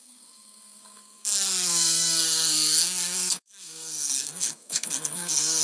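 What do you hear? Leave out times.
A 775 DC motor with a small cutting disc in a chuck whines as it spins, and its pitch sags each time the disc bites into the rim of a PVC end cap.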